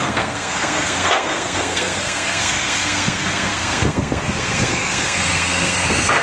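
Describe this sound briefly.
Diesel engines of heavy construction equipment and trucks running.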